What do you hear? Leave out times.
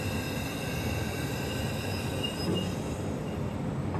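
Rotary two-post hydraulic vehicle lift lowering a pickup truck.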